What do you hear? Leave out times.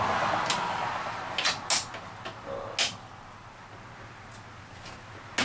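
A scraping rustle.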